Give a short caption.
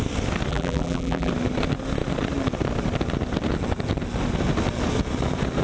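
Onboard sound of a KTM motorcycle at road speed: steady wind rush over the microphone with the engine running underneath.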